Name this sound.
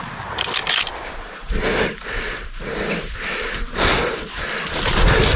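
rifle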